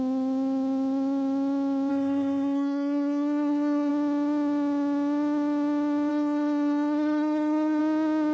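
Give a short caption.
A steady buzzing drone rich in overtones, its pitch creeping slowly upward with no breaks; no voices are heard.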